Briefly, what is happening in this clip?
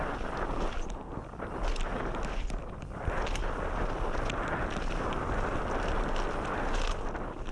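Wind rushing over the camera microphone on a fast mountain bike descent, mixed with tyres rolling on a wet gravel trail and the bike rattling over bumps in many short knocks.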